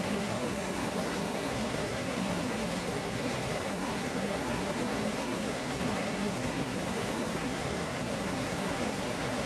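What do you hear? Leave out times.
A machine running with a steady hum: a low drone with a few fixed tones above it over an even rush of noise, like a ventilation fan motor.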